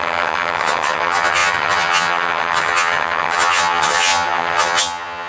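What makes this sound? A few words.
slalom poles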